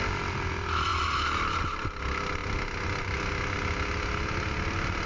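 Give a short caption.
Clone-class racing kart's single-cylinder four-stroke engine, a Honda GX200 copy, heard onboard at racing speed.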